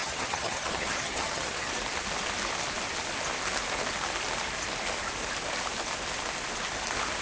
heavy rain 210511 0081
its raining heavily in the night.
ambient, field-recording, nature, rain, weather